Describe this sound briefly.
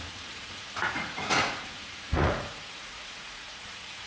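Diced chicken, broccoli and mushrooms sizzling steadily in a frying pan as a wooden spoon stirs them, with a few knocks and clatters.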